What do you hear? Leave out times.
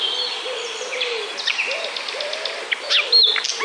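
Common nightingale singing: short varied phrases with brief pauses between them, mixing sharp rapid notes and clear whistles.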